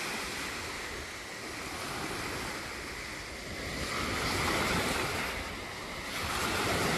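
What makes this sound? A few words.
waves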